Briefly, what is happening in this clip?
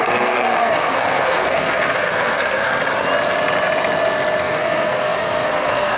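Turnigy 4260 brushless electric motor and propeller of a radio-controlled P-47 model plane whining at taxi throttle.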